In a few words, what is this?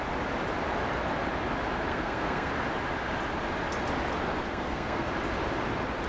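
jet engine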